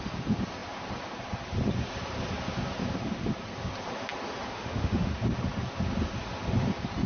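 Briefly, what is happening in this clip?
Wind buffeting the microphone in uneven low gusts.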